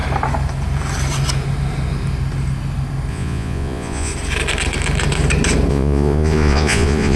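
Glossy catalogue pages turned by hand: soft rustles near the start and a crisp crackling page turn about four and a half seconds in, with a sharp crackle a couple of seconds later, over a low steady hum.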